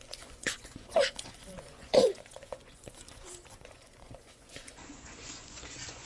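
Two short, high whimpers about a second apart, the first about half a second in and the second a little louder, over faint small clicks and rustles.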